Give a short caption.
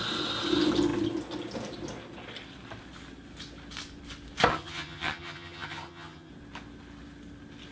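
Kitchen knife chopping leafy greens on a wooden cutting board.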